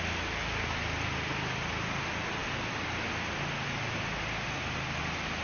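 Steady outdoor rushing noise with a low motor-like hum underneath that shifts in pitch about half a second in and again about three and a half seconds in.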